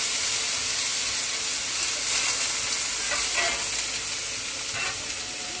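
Breakfast frying in a pan, a steady sizzle.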